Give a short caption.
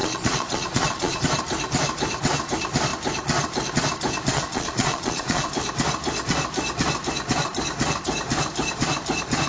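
1905 MAN DM10 historic diesel engine running at a steady idle, its valve gear and fuel pump making an even, rapid mechanical clatter.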